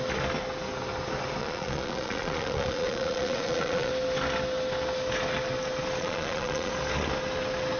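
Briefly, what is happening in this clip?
Vacuum cleaner coming on and running with a steady whine, sucking soft plastic fishing lures up through a clear plastic tube on its hose. Each lure pulled in gives a short rattle or knock, about a dozen of them.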